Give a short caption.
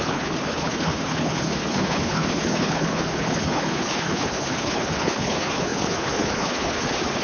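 Rough sea surf breaking and washing onto the shore: a steady, continuous rush of waves.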